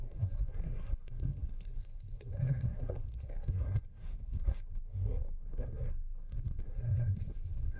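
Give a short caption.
Muffled underwater rumble of water moving against a waterproof action-camera housing as a freediver swims, with faint ticks and gurgles over a steady low drone.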